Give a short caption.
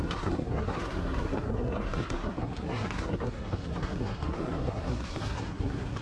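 Wind rushing over the microphone while a mountain bike descends a rocky trail at speed, its tyres rolling over rock and dirt, with frequent small knocks and rattles from the bike over bumps.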